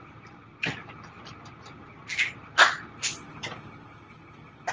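Hand slaps and claps of an elaborate two-person handshake: about six short, sharp smacks at uneven intervals, with quiet between them.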